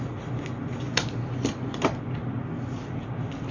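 A few short, sharp clicks, the loudest about a second in and again near the two-second mark, over a steady low hum.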